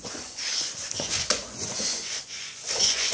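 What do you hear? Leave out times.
Boxer dog breathing noisily in short, irregular bursts as it pulls and shakes a cloth in a game of tug-of-war.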